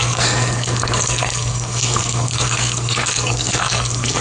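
Macaroni, meatballs and cream sauce being stirred with a spoon in an enamelled pot: soft, irregular wet squelches and small clicks, over a steady low hum.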